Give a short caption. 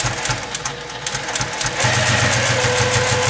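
Domestic electric sewing machine stitching through quilt fabric and batting: a rapid, even ticking of needle strokes over the motor's hum.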